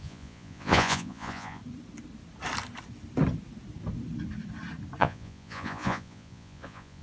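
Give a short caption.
Handling noise from two steel-bladed folding knives with wooden handles being held and shifted: a series of short scrapes and rustles.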